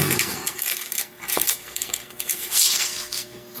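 Handling noise and rustling from a phone camera being moved around, with scattered light clicks. It opens with a short, loud, low burst.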